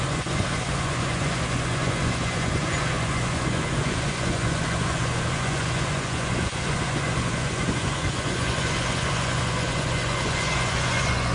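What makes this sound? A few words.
helicopter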